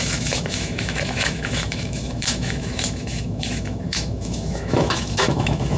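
A small square of paper, a yellow sticky note, being folded and creased by hand: light crinkling with a few sharp clicks and snaps.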